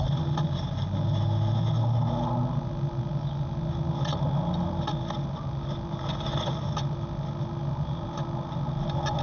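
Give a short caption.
Blue tit moving about inside a wooden nest box, scratching and rustling the moss-and-grass nest lining in scattered bursts of scraping and clicks, over a steady low hum.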